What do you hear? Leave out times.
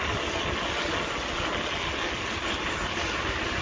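Steady road and wind noise of a bicycle ride: tyres rolling on the road and wind rumbling on the microphone.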